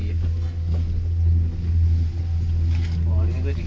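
Steady low rumble inside a cable-car gondola cabin as it travels along its cable, with a faint voice or two near the end.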